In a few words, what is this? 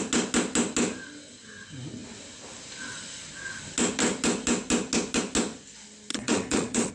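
hammering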